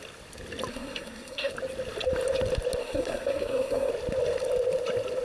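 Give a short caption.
Muffled underwater noise heard through a compact camera's underwater housing.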